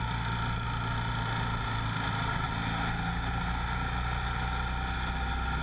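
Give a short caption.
Buell 1125R's V-twin engine under way at track speed, over a steady rush of wind noise.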